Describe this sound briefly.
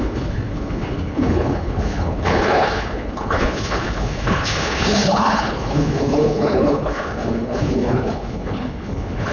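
Table tennis ball being hit back and forth in rallies: sharp clicks of the plastic ball off the paddles and the table, with people talking between strokes.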